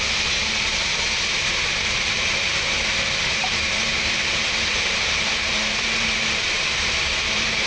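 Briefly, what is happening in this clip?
Steady background hum and hiss with a few faint clicks.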